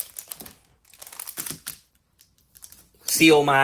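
Scattered light clicks and crinkles from handling a shrink-wrapped box set as it is picked up, then a short quiet gap before a man starts talking near the end.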